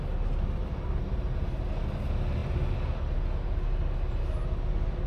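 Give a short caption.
Semi truck's diesel engine running steadily at low speed while the truck is maneuvered to park, a continuous low drone.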